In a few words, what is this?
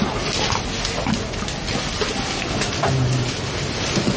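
crow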